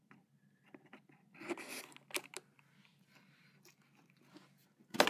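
A blade slitting the tape seal on a cardboard toy box: scattered clicks and short scraping rasps, with a louder tearing rasp about five seconds in.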